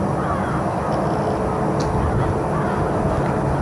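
KLM McDonnell Douglas MD-11's three jet engines rumbling steadily at low power as the trijet taxis. A bird calls a few times over the engine noise.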